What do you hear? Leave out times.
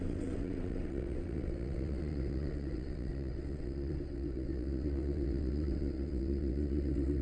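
Turbocharged Suzuki Hayabusa inline-four running under a rider's helmet microphone, with wind noise. The engine note holds steady.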